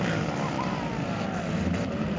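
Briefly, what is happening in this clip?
Several four-cylinder demolition derby cars' engines revving and running hard at once, their pitches rising and falling.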